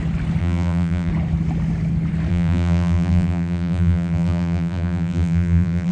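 Steady low drone of a boat engine running on the water, over a hiss of wind and water.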